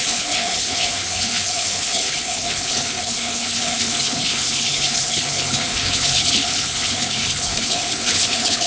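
Water running steadily from a hose pipe while a motorcycle is washed down, with a faint steady whine underneath.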